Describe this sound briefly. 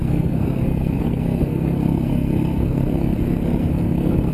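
Yamaha V-Star 650's air-cooled V-twin engine running steadily at highway cruising speed, its pitch drifting slightly, with wind rushing over the handlebar-mounted camera's microphone.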